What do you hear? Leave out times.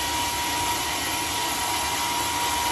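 Homemade sawmill running steadily.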